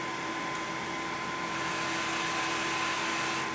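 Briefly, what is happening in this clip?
Healthdyne Quantum PSV ventilator running, its air outlet partly taped over to simulate an attached patient.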